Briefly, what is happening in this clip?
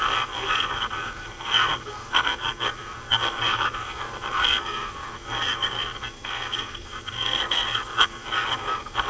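Steady rushing wind noise on an action camera's microphone: a continuous scratchy hiss that flickers without pause.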